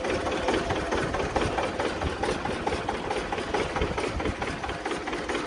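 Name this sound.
tractor engine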